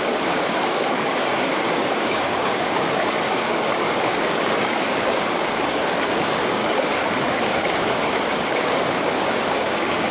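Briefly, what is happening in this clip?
Steady rush of a river flowing over rocks, an even hiss of running water.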